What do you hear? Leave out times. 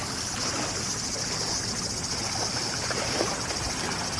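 Shallow river running fast over a rocky bed, a steady hiss of moving water, with occasional low gusts of wind on the microphone.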